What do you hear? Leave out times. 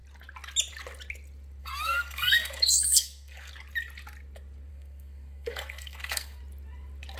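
Baby macaque crying in short, high-pitched squeals that slide in pitch, coming again and again, over water splashing and sloshing in a metal basin as it is washed.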